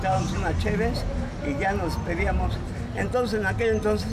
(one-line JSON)
{"title": "Calle Peralvillo, Tepito, Col. Morelos - El Tirantes de Tepito", "date": "2016-09-10 12:15:00", "description": "Encuentro con Arturo Ayala Plascencia \"Tirantes\", uno de los habitantes y personajes más conocidos de Tepito. Su historia y su vida fue inmortalizada en el cine con la película \"Lagunilla mi barrio\", protagonizada por Héctor Suárez. Tirantes recuerda ese episodio entre broma y broma, pronunciando además su famoso grito.\nGrabación realizada con una Tascam DR-40", "latitude": "19.44", "longitude": "-99.13", "altitude": "2238", "timezone": "America/Mexico_City"}